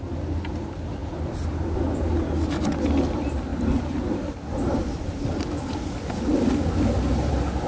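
A bird cooing repeatedly over a low steady outdoor hum, with faint clicks and rustles of cardboard photo cards being handled.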